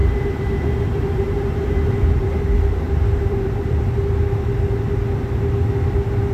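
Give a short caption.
Tempe Streetcar, a modern electric tram, running along its track, heard from inside the passenger cabin: a steady low rumble with a constant hum over it.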